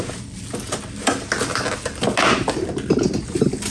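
Light rustling and tapping of takeout food packaging being handled on a table, with a louder crinkle about two and a half seconds in.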